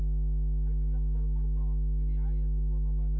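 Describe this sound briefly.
Steady low electrical mains hum with a stack of overtones, unchanging throughout.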